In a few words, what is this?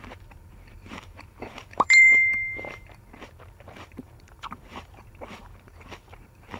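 phone notification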